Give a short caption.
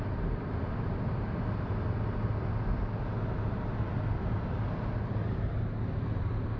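Steady cabin noise of a car cruising at motorway speed.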